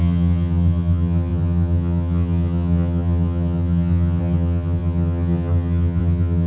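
Steady low rumble of city traffic and engine noise, with a constant low hum.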